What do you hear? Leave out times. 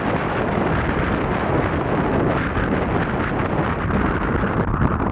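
Loud, steady wind rushing over the microphone of a handlebar-mounted GoPro Hero 2 on a moving bicycle.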